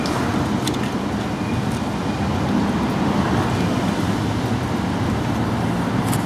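Steady low rumbling background noise, with a few faint, brief clicks.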